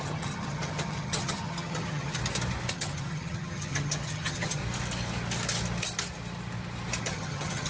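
Miniature ride-on train running along its track: a steady low engine hum, with frequent sharp clicks and rattles from the wheels and cars.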